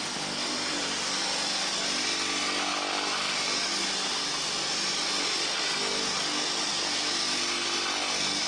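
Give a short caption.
Handheld electric orbital polisher with a fleece bonnet running steadily, its pad rubbing wax into a fiberglass boat deck.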